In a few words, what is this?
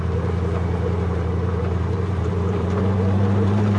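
truck engine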